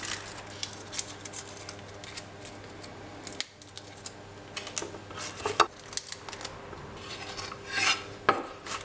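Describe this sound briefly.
Chef's knife cutting garlic cloves on a wooden chopping board.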